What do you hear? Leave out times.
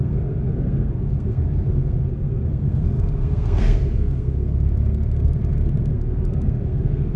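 Steady low rumble of a car driving, heard from inside its cabin.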